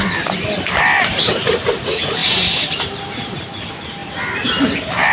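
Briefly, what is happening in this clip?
House crows cawing.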